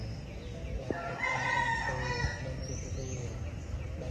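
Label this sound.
rooster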